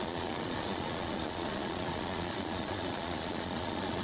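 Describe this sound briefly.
Diesel locomotive under power, heard from inside its cab: a steady engine drone mixed with running noise as it moves along the line, with a few faint clicks.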